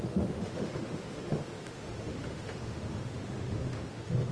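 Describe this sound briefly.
Steady heavy rain falling on pavement and foliage, with scattered drop clicks.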